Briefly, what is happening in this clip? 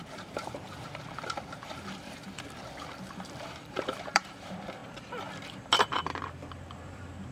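Hands rubbing seasoning into a raw duck on a metal tray: wet rubbing with scattered sharp clicks and taps against the tray.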